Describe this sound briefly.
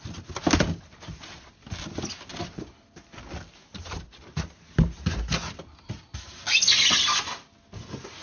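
Cardboard box flaps and a styrofoam packing insert being handled and pulled apart: irregular knocks, scrapes and rubbing.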